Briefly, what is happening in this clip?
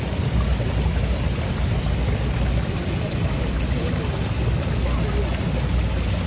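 Steady hiss of running water from a small stream spilling down a little stone cascade.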